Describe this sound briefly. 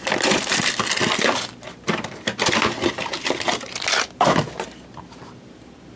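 2023 Bowman Chrome University trading-card boxes and foil packs being torn open and crinkled: irregular rips and rustles.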